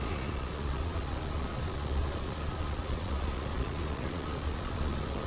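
Steady rumble and hiss of a New York City subway train at the station, with an even air-conditioning-like hum and a faint steady whine.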